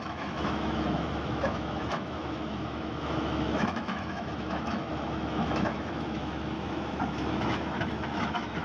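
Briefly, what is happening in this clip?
Crawler excavator's diesel engine running steadily under load while its bucket digs and scrapes through red soil and broken rock, with scattered knocks of stone.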